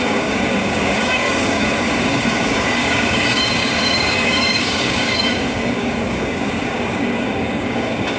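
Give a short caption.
CAF metro train rolling slowly on its steel wheels on rails.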